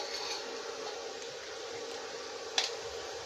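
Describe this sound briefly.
Eggs being cracked on a small steel bowl: a few scattered clinks.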